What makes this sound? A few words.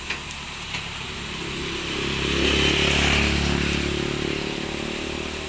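truck engine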